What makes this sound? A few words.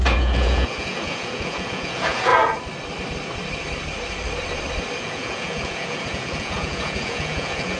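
lathe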